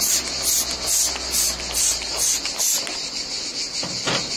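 Insects singing: a steady high buzz with louder pulses about twice a second that stop about two and a half seconds in. A single soft thump near the end.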